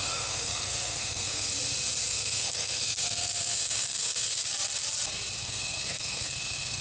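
Sliced onions sizzling in hot oil in a nonstick frying pan. About halfway through, the sizzle gets louder for a couple of seconds while they are stirred with a silicone spatula, then it drops suddenly back to a quieter, steady sizzle.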